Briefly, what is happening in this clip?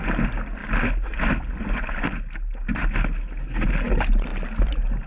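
Water rushing and splashing against a stand-up paddleboard, in irregular surges, with wind buffeting the board-mounted camera's microphone as a steady rumble.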